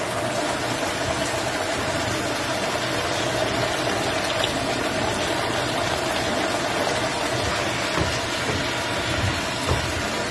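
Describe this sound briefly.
Bell pepper strips and chicken frying in a nonstick skillet: a steady sizzle, with a few short taps from the silicone spatula as the food is stirred.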